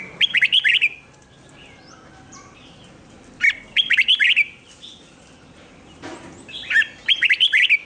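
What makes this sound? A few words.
bulbul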